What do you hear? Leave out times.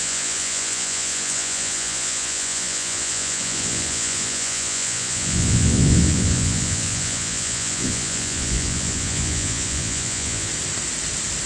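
Steady rain hissing throughout, with thunder rumbling over it.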